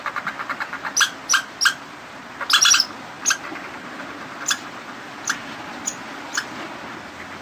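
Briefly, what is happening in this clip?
Squirrel chattering.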